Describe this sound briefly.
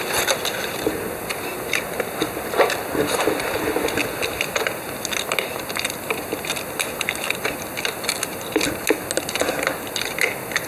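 Sheltie puppy chewing and mouthing a white strip held in its teeth: irregular faint clicks and crinkles.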